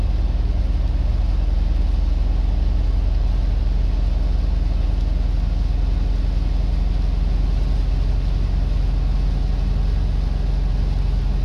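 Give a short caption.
Semi truck driving down the road: a steady, low engine drone with road noise.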